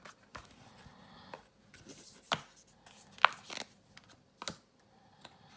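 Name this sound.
plastic wrapper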